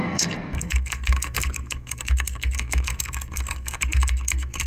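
Rapid, irregular clicking, starting about a second in, over a low steady hum.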